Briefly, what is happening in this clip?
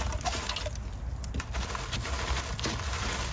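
Charcoal lumps clinking and shifting as a poker stirs a newly lit fire in a metal chiminea, with many small clicks and crackles over a steady low rumble.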